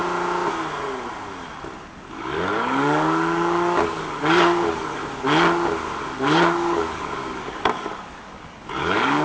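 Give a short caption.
Mercedes-AMG C43's twin-turbo V6 revved on a stationary car through a Supersprint exhaust.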